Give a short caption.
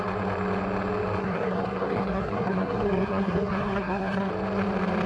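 Drone motors and propellers humming, as heard from the GoPro on the aircraft.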